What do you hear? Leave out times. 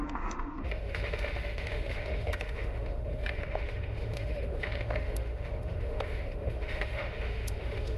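Underwater sound beneath a moving kayak: water rushing and bubbling past the hull-mounted camera.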